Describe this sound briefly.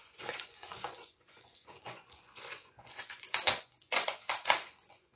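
A cardboard gift box being cut open with scissors and torn and unfolded by hand.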